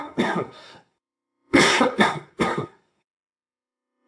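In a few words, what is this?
cough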